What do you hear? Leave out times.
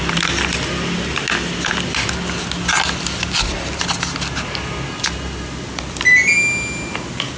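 Buttons on an LG air-conditioner remote clicking repeatedly, while the LG dual inverter split unit's indoor head gives a high, steady tone in stretches.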